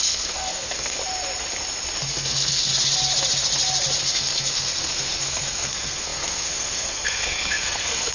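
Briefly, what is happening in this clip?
Natural ambience of insects and birds: steady high insect trilling.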